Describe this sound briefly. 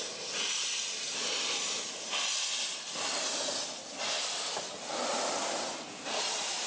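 Narrow-gauge steam locomotive moving slowly with its cylinder drain cocks open, giving repeated hissing bursts of steam.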